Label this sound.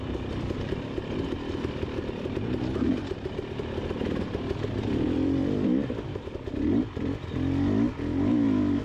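dirt bike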